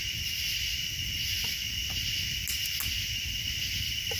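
Steady chorus of crickets, an even high trill, with faint crackles from a wood campfire. Two sharp clicks come about two and a half seconds in, a third of a second apart.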